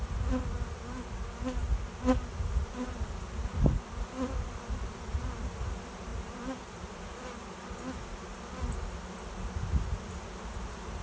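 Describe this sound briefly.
A swarm of honey bees buzzing: a dense, steady hum with single bees' buzzes swelling and fading as they fly close past, while the swarm moves into a swarm box. A few louder low rumbles come and go.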